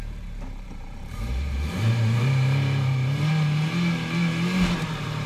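Nissan 240SX (S14) naturally aspirated KA24DE four-cylinder revving up hard from idle about one and a half seconds in, then held at high revs for a burnout, with a brief drop in revs near the end. With an open differential this spins only one rear tyre, a one-wheel peel.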